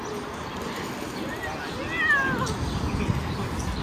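Outdoor city ambience, a steady low rumble, with one short high cry that falls in pitch a little past halfway through.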